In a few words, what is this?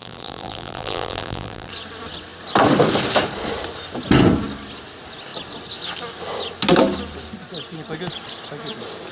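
knocks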